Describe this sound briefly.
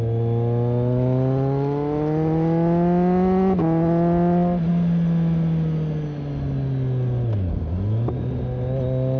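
BMW K1300R's inline-four engine through an AC Schnitzer aftermarket exhaust, accelerating through the gears. The pitch climbs and drops back at each quick upshift.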